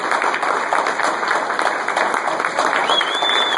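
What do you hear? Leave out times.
Audience applauding steadily and without a break for nearly half a minute.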